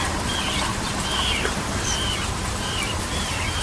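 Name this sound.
bird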